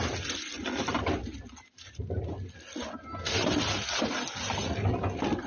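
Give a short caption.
Clear plastic bag crinkling and rustling as it is pulled off a new inkjet printer, in uneven handfuls.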